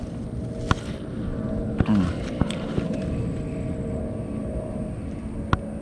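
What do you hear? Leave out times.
A steady motor drone holding an even pitch.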